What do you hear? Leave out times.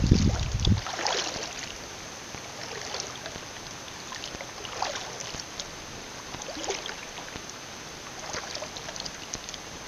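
Water sloshing and splashing softly as someone wades through shallow water over a reef flat, with scattered faint splashes and trickles.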